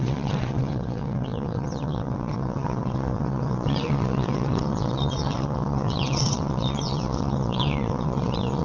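Small birds chirping: many short, quick high calls in a loose series, over a steady low background rumble.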